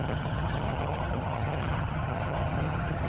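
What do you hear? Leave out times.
Onewheel electric board rolling over desert gravel, the tyre crunching and rumbling steadily, with heavy wind buffeting on the action camera's microphone. A faint whine from the hub motor drifts up and down in pitch as the speed changes.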